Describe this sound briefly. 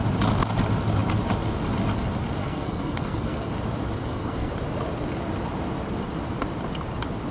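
Wind and road noise picked up by a handlebar-mounted GoPro Hero 2 on a moving bicycle, with scattered knocks and rattles from bumps in the rough pavement.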